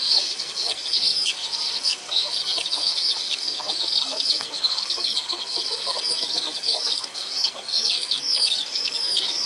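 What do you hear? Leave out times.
A group of young chicks peeping without pause, many high, downward-falling peeps overlapping each other.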